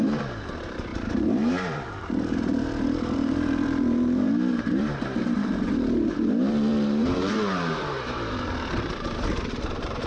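Husqvarna TE300 two-stroke dirt bike engine revving up and down in repeated short throttle blips, with the revs held steady for a couple of seconds about two and a half seconds in, then dropping lower near the end.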